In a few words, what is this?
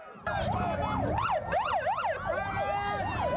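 siren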